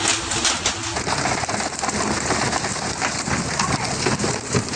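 Water splashing and spraying along the hull of a pole-and-line tuna fishing boat, with a few sharp knocks in the first second; the sound changes abruptly about a second in to a denser, rain-like splashing.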